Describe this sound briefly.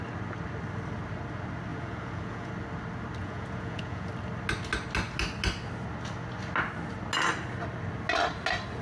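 A metal ladle clinking against the ceramic crock of a slow cooker while scooping beans: a few scattered clinks early on.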